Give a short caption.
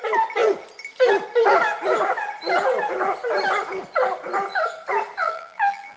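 A pack of Fauve de Bretagne scent hounds baying together in full cry, many voices overlapping, as they follow the line of a roe deer.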